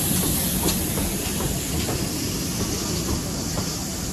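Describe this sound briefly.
Steam locomotive passing close by.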